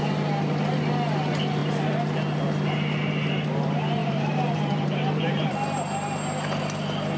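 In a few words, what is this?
fire truck engine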